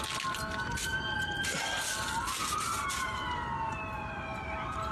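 Several emergency vehicle sirens wailing at once, their pitches sliding up and down and crossing over one another. A few sharp knocks cut through, the loudest about two seconds in.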